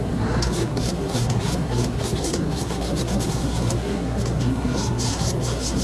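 Bristle brush scrubbing oil paint onto stretched canvas in quick, repeated rubbing strokes, under a steady low room hum. The painter is roughly blocking in and darkening the background.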